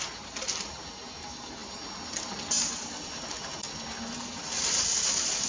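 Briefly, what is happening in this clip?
Charcoal rotisserie grill cooking pork: a steady low hiss of the hot coals.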